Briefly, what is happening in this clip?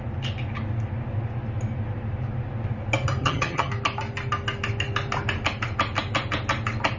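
A silicone spatula scrapes and stirs thick green tea mochi dough in a stainless steel saucepan, with scattered knocks against the pan.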